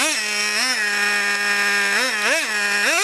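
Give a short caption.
Traxxas Revo RC monster truck's 2.5 cc nitro two-stroke engine revving up and down over and over as the truck is driven, its pitch rising and falling with the throttle.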